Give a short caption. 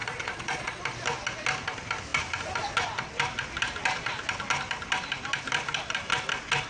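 Bucket drumming: drumsticks striking plastic buckets in a fast, steady rhythm of sharp hits.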